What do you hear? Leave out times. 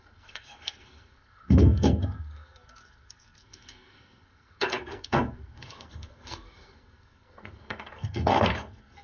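Metal hardware clinking and clattering as a steel electrical box and conduit are handled and fitted.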